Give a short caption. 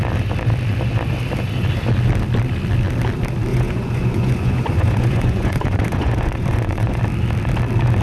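Steady low rumble of wind buffeting an action camera's microphone, mixed with tyre and road noise, while riding a road bike at speed.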